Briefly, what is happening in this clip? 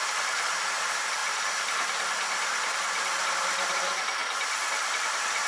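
Homemade metal-turning lathe running under load, its cutting tool taking a continuous cut along a stepped metal shaft: a steady hissing cutting noise over the machine's running.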